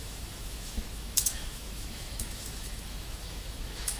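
A few faint, widely spaced keystrokes on a computer keyboard over a low room hum.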